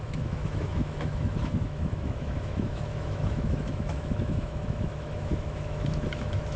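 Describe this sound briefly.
Boat engine running steadily at idle, a low hum, with wind buffeting the microphone.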